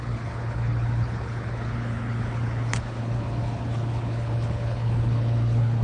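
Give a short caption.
A steady low hum of a running motor or engine.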